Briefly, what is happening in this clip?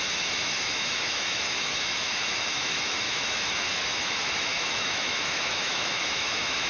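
Rocket in powered ascent heard from its onboard camera: a loud, steady rush of motor noise and airflow, with several high, steady whining tones over a hiss.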